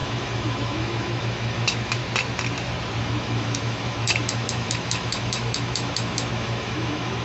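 Light plastic clicks of a toy makeup applicator tapping on a plastic eyeshadow compact: a few about two seconds in, then a quick run of about a dozen, roughly five a second, over a steady low hum.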